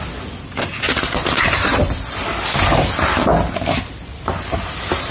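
A page of a large picture book being turned by hand: faint paper rustling and swishing with a few soft strokes, loudest about three seconds in, then a hand brushing the paper.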